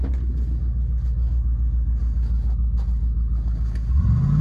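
Old Ford pickup's engine idling with an even low lope, then revving up sharply about four seconds in as the driver goes for a burnout.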